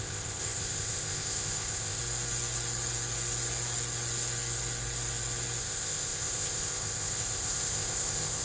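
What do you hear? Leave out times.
A steady motorised hum with a high-pitched whine, unchanging in pitch and level, like a small electric motor running.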